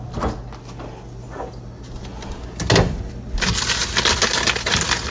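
A refrigerator door is pulled open with a single thud about three seconds in, followed by a rapid metallic jingling that keeps on. A few small clicks come before it.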